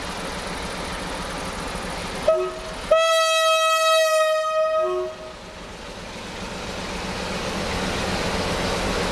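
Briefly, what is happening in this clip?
Electroputere LDE 2100 (Class 60) diesel-electric locomotive approaching with a coal train, its Sulzer diesel engine running and growing steadily louder as it nears.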